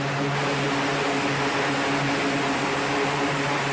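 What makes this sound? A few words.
aircraft engine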